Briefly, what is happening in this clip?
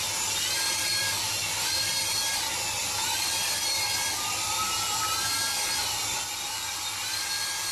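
Small coaxial RC toy helicopter's tiny electric motors and twin rotors whining in flight, the pitch rising and falling over and over.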